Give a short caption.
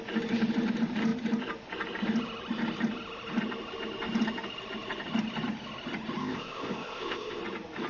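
Small electric motors whirring in short, irregular spurts over a steady hum, with light clicking throughout.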